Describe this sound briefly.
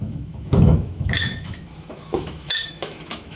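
Metal clinking and knocking of a wrench working the coupling nut of a braided stainless steel washing-machine hose as it is tightened onto the threaded laundry tap: a string of sharp, irregular clinks, some with a short metallic ring.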